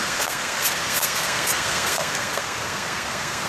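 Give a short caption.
A metal spoon scraping and clicking against a camping pot and plastic packaging crinkling as cottage cheese and flour are mixed for cheesecakes.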